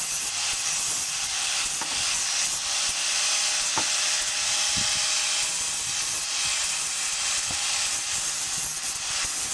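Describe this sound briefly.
Angle grinder running with an abrasive disc pressed against steel chain links, grinding them: a steady hissing rasp over the motor's whine, with a few sharp clicks now and then.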